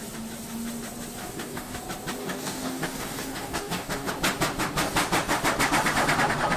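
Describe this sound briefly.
Steam locomotive 3801, a NSW C38-class Pacific, running at speed.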